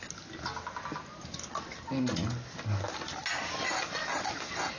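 Metal spoon scraping and clinking against an aluminium bowl while scooping rice and curry, with a few scattered clicks.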